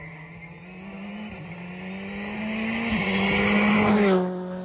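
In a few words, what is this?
rally car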